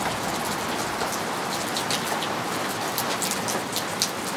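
Steady rain falling, a constant hiss with many separate drops ticking sharply close by.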